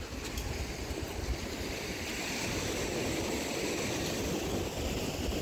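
Wind blowing across the microphone over the wash of surf on the beach, slowly growing louder.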